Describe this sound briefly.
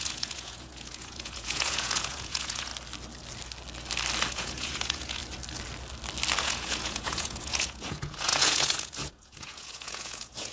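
Foam-bead slime (floam) being squeezed and kneaded by hand.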